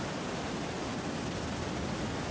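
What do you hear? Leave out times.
Ocean surf breaking on a rocky shore: a steady rushing wash of waves, with wind on the microphone adding a low rumble.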